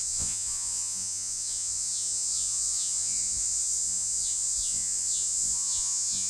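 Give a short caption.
Steady high-pitched drone of insects such as cicadas or crickets, with scattered short bird chirps over it.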